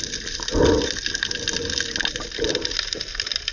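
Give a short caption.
Underwater reef ambience heard through a submerged camera: a dense, steady crackle of small clicks.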